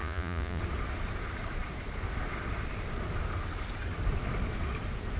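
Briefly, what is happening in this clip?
Wind rumbling on the microphone over a steady rush of water along the hull of a small sailboat under sail.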